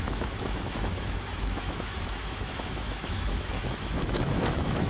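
Wind rushing over a bicycle-mounted action camera's microphone at racing speed, about 30 mph: a steady rush with a heavy low rumble and a few faint clicks.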